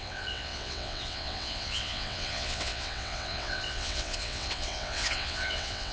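Forest ambience: a steady insect hiss with a thin, high steady tone, and short bird chirps every second or two.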